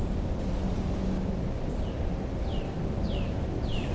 Tanyard Creek Trail, Atlanta, GA, USA - Next To A Bridge At Tanyard Creek Trail
Right next to a bridge that passes over the creek at Tanyard Creek Trail. People are traveling over the bridge on the right side, and water can be heard faintly over the sound of trees blowing in the wind. Birds and traffic create sounds in the distance. A low cut was added in post.
[Tascam Dr-100mkiii & Primo Clippy EM-272]
9 May 2021, 16:45